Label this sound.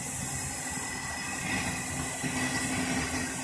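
machinery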